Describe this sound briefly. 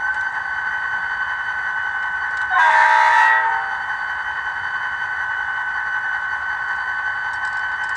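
Sound of a model train locomotive from a DCC sound decoder, played through a small speaker.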